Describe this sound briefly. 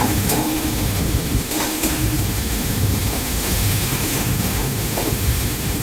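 Onion masala with ground turmeric, cumin, coriander and chilli frying in mustard oil in a metal kadai, sizzling steadily while a spatula stirs it, with scattered clicks and scrapes of the spatula against the pan. It is the stage of sautéing the spice paste.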